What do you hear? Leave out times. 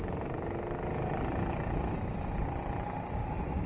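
Racing go-kart engine running hard, heard from the kart, its pitch rising and falling several times as it accelerates and lifts through the corners, over a steady low rush of wind and track noise.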